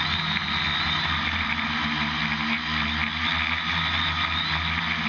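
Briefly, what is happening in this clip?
Quadcopter's electric motors and propellers running in flight, a steady, loud, close buzz from the camera mounted on its frame, its pitch wavering slightly as the throttle changes.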